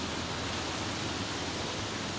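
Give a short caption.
A steady, even rushing hiss with no clear events in it.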